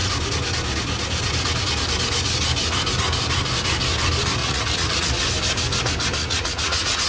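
Fine-grit sandpaper (320–400) rubbed by hand in quick back-and-forth strokes over the clear coat of a painted motorcycle fairing, a steady dry scratching. The clear coat over a decal edge is being scuffed rough and levelled so the edge can no longer be felt.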